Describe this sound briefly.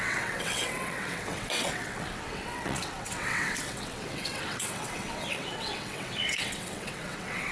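Stainless steel plates clinking, with several sharp clinks scattered through.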